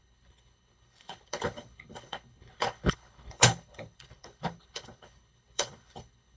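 Irregular clicks and taps from an opened sewing machine being handled, its handwheel and gear train turned by hand. The clicking starts about a second in, with the loudest click about three and a half seconds in.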